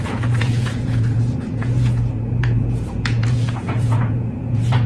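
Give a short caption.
Paper rustling and creasing as a sheet is folded by hand and book pages are handled, in many short scattered rustles and taps. Under it runs a low hum that swells and dips in a steady rhythm.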